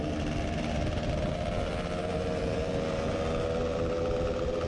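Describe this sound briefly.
Yamaha F1ZR two-stroke underbone motorcycle engine accelerating hard through the gears on road-race gear ratios. The pitch climbs steadily in each gear.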